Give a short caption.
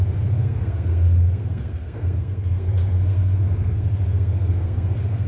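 Mercedes-Benz OM-924 LA four-cylinder inline diesel of an OF-1721L BlueTec 5 city bus, heard from on board while the bus is under way: a deep, steady engine drone that rises and falls with the throttle, dropping briefly a few times.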